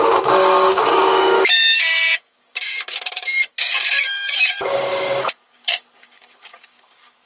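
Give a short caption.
Silhouette Cameo cutting machine at work: its stepper motors whine in shifting tones as the blade carriage and rollers move.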